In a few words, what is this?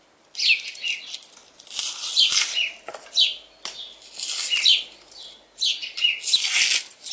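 bird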